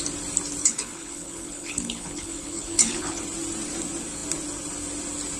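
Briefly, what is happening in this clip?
Batter fritters deep-frying in hot oil in a metal kadhai, with a metal slotted skimmer stirring them and clicking against the pan several times.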